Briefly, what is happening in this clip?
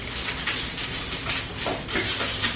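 Toy packaging being handled while a toy tea set is unpacked: scattered rustling and light knocks.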